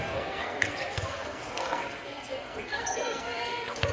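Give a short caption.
Volleyball being played in an echoing gymnasium: the ball thuds on hands and bounces on the hardwood floor, among players' calls and spectators' chatter.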